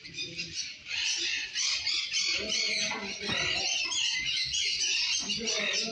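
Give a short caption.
A dense chorus of many caged birds chirping and twittering without pause.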